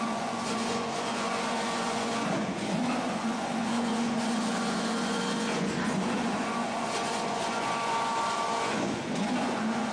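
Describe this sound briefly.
Intarsia circular knitting machine running.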